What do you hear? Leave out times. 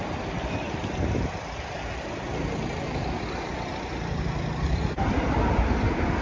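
Town street traffic.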